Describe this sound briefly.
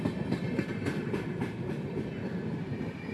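Express passenger train hauled by a WAP-5 electric locomotive passing close by at speed.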